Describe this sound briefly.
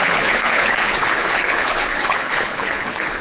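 Audience applauding in a theatre.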